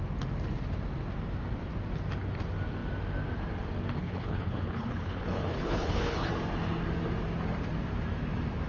馬公港, Penghu County - In the dock
In the dock
Zoom H2n MS+XY
Penghu County, Taiwan, 22 October 2014